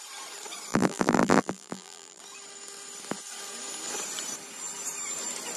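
Stick (arc) welding on steel plate: the electrode arc crackles and hisses steadily. About a second in there is a short cluster of loud knocks.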